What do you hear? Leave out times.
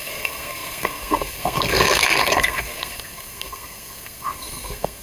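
Underwater sound of a diver's breathing gas.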